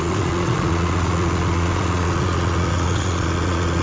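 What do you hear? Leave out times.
Diesel engines of two tractors, a Preet 6049 and a Swaraj 855, running steadily under heavy load as they pull against each other, chained back to back in a tug-of-war.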